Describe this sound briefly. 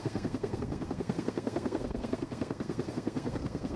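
Helicopter hovering close overhead.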